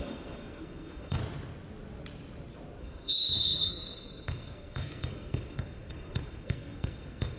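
A referee's whistle blows one short, high, steady note about three seconds in, the signal to serve. Then a volleyball is bounced on the gym's hardwood floor, about three bounces a second for some three seconds, as the server gets ready. A single ball thud comes earlier, about a second in.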